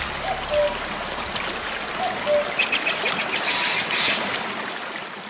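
Steady flowing water of a stream or river, with a few short chirps, fading out near the end.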